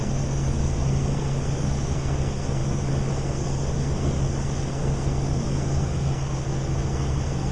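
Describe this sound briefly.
Helicopter in flight heard from aboard: a steady, loud drone of rotor and engine with a strong low hum.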